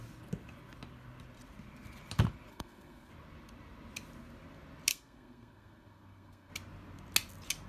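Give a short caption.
Scattered sharp clicks and snaps of a hand-held Pittsburgh 6-1/2 in. automatic wire stripper being worked on wire.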